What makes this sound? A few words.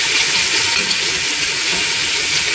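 frying meat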